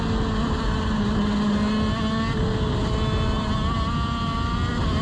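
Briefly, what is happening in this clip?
TM KZ-R1 125cc two-stroke shifter kart engine at race speed, heard onboard.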